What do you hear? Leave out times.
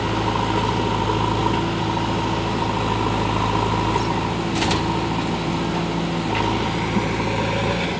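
JCB 3DX backhoe loader's diesel engine running steadily under work, its note shifting a few times, with a few short sharp clanks.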